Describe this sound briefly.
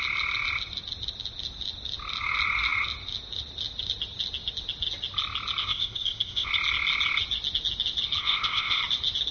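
Frog chorus at a pond.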